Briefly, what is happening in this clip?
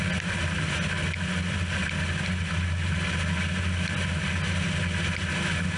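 New Holland TR88 twin-rotor combine running under load while harvesting corn: a steady, loud, deep drone of engine and threshing, with scattered sharp ticks of stalks and debris striking the machine.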